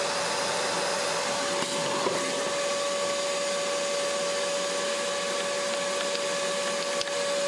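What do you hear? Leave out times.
Shop vacuum running steadily, its narrow nozzle sucking loose coffee grounds out of a coffee grinder's burr chamber.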